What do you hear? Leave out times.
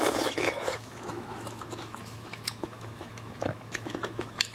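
Close-miked eating of saucy marinated raw seafood.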